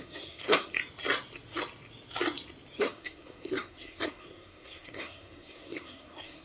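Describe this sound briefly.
Close-up chewing of boiled sweet corn.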